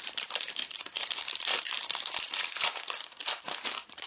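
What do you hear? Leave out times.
The foil wrapper of a Donruss basketball card pack being torn open and crinkled in the hands: a dense, continuous crackling.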